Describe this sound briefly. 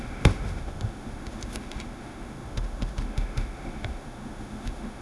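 Computer keyboard being typed on: irregular key clicks.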